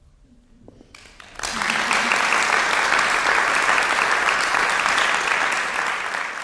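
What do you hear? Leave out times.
Audience applauding.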